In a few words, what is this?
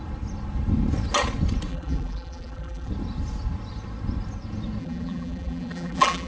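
softball bat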